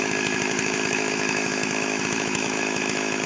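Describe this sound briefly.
Stihl chainsaw running at a steady high speed, as in a long rip cut along a log to saw out boards.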